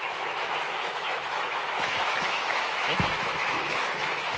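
Audience applauding: steady, dense clapping, with a low thump about three seconds in.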